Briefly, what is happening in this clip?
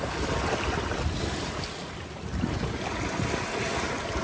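Wind buffeting the microphone over the steady rush of water along a sailboat's hull and wake as it sails through choppy sea.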